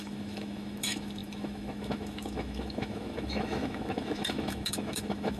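A fork clinking and scraping on a plate during eating, with small sharp clicks that come thicker about two-thirds of the way in. A faint steady hum runs underneath.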